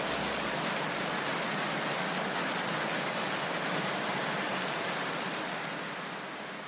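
A faint, steady hiss like rain, which fades away over the last two seconds.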